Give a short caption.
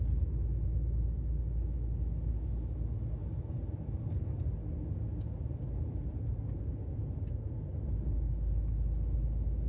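Steady low rumble of engine and tyre noise heard from inside a moving vehicle's cabin.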